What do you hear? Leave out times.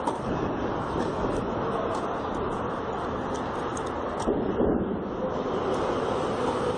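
Steady city traffic noise, with a few faint sharp knocks of a tennis ball being struck during a rally.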